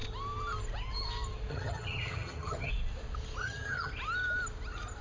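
Several young puppies whining and whimpering, a run of short high arching whines in quick succession, some overlapping, over a low steady rumble.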